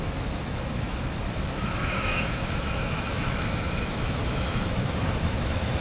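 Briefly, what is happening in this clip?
Train rolling past with a steady rumble.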